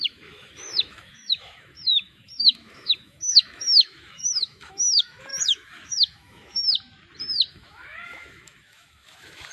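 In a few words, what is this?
chick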